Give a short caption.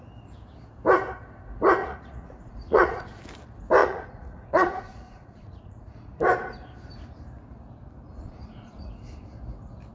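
Large mastiff-type dog barking.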